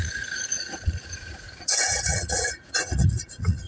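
Angle grinder's steady whine fading out over the first two seconds. A short harsh scrape follows, then scattered clicks and low knocks.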